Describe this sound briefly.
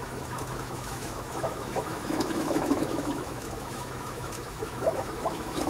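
Aquarium water trickling and splashing, over a steady low hum.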